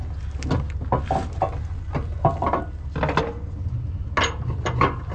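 Irregular metallic clinks and knocks as the reversing bucket of an Ultra-Jet 340HT/S waterjet is handled and lined up on the steering nozzle's pivot bushings, some clinks ringing briefly, over a steady low hum.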